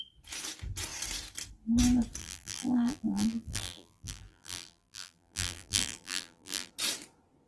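Small plastic building bricks clicking and clattering against each other as a hand rakes and sifts through a loose pile of them on a mat, in quick irregular clicks.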